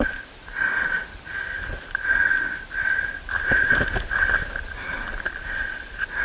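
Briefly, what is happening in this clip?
A climber breathing hard in a steady rhythm close to the microphone while scrambling up loose scree, with irregular knocks and scrapes of hands and boots on rock and stones.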